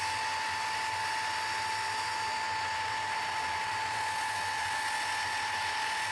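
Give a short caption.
Ilyushin Il-62's four rear-mounted jet engines running, a steady high whine over a rushing hiss and low rumble.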